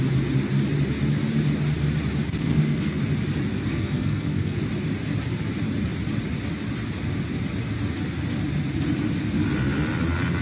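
Heavy rainstorm: a steady hiss of rain over a continuous low rumble, with cars driving on the wet, flooding road below.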